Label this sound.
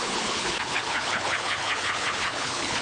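pet dryer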